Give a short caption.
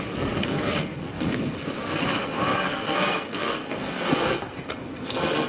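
Mainsail being hoisted by hand.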